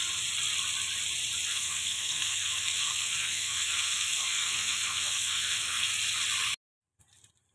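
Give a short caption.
Bacon strips frying in hot oil in a pan: a steady sizzling hiss with fine crackling.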